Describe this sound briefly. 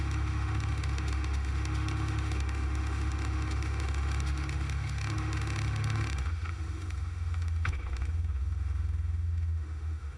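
Boat engine running hard and steady as the boat speeds along, a loud low drone.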